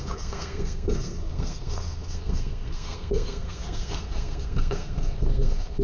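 Marker pen writing on a whiteboard: short, irregular scratching strokes as letters are formed.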